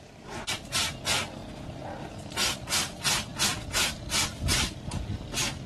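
Wet fabric being scrubbed by hand in soapy water in a metal basin: short rubbing strokes, a few about a second in, then a steady run of about three a second.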